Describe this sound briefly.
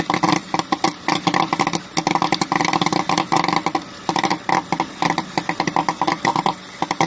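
Popcorn kernels popping in the steel kettle of a commercial popcorn machine: a dense, rapid crackle of pops, over a machine hum.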